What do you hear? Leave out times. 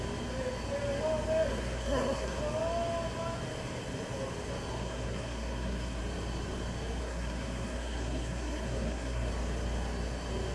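Steady hum and low rumble of background machinery.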